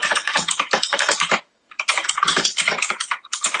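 Computer keyboard typing: two quick runs of key clicks with a short pause about one and a half seconds in.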